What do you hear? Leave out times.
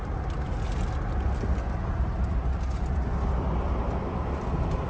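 Steady low rumble of a vehicle driving at highway speed, heard from inside the cab: tyre and engine noise with no break.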